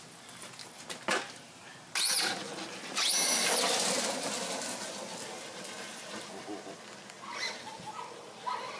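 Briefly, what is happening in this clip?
Traxxas Stampede VXL radio-controlled monster truck running on oversized tyres: a high whine from its electric motor that glides up and down in pitch as it speeds up and slows.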